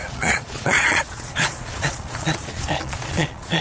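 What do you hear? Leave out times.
Dogs at play: a string of short, sharp dog vocalisations.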